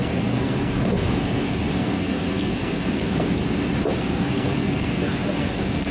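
Steady hum inside a C751B MRT train car standing at a station platform, with a few short knocks at the start, about a second in, and again a few seconds later.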